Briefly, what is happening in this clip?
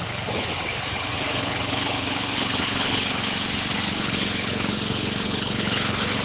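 AGT Industrial H12 mini excavator's small engine running steadily.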